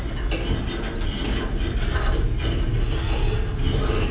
Singing/rumbling wire at the exSoviet military base, Vogelsang, Zehdenick, Germany - Wind in abandoned fencing-wire as heard by contactmics
This random pile of fencing wire abandoned decades ago is still silvery and un-rusted, but grass and other plants grow through it. In wind it moves as complex interlinked system creating percussive hums from low bass to higher pitches that reverberate inside. Unhearable to the ear, but audible to contact mics.
The contact mics are the simplest self made piezos, but using TritonAudio BigAmp Piezo pre-amplifiers, which are very effective. They reveal bass frequencies that previously I had no idea were there.
25 August 2021, ~16:00